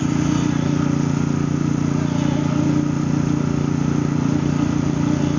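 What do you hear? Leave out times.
Steady, unbroken mechanical drone of concrete-pouring machinery: an internal poker vibrator working fresh concrete, with the concrete pump running behind it.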